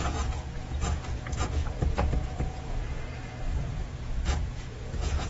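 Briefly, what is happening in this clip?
Pen scratching on paper, a run of short irregular strokes with brief pauses as digits are written out.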